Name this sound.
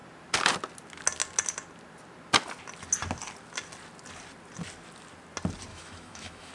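spatula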